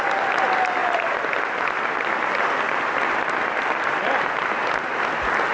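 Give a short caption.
Large audience applauding steadily after a winner is announced.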